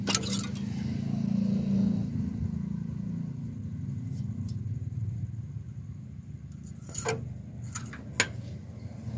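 Low, steady engine hum, with a sharp metallic click about half a second in and a few more clicks and scrapes near the end as the tractor's oil dipstick is handled.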